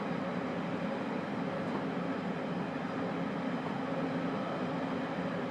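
Interior running noise of a JR Kyushu 817 series 3000 electric train, heard in motor car MoHa 817-3002 with its Hitachi IGBT traction equipment, at a steady speed between stations. A steady rumble of wheels and running gear, with a few steady hum tones that neither rise nor fall.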